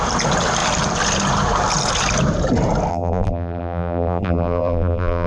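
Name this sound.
water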